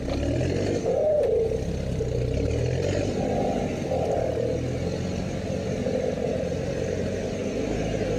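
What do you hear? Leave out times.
Off-road 4x4 engine running at low speed on a rough trail, its pitch rising and falling as the throttle is worked.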